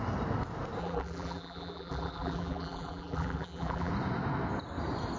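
Din of a volleyball game in a reverberant sports hall: a ball bouncing and thudding on the floor several times at irregular intervals, over a steady background of players' voices and movement.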